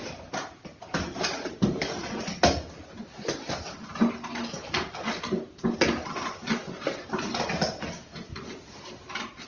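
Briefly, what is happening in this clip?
Fingerboard knocking and rolling on homemade cardboard ramps and a felt-topped table: scattered light clacks and scrapes.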